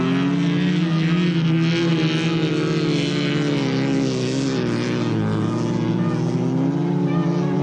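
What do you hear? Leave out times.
Racing car engines at high revs, several running at once, their pitch rising and falling as the cars accelerate and lift around the ice track.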